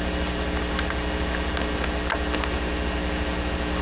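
Steady low hum with a few scattered sharp clicks; the loudest click comes a little past two seconds in.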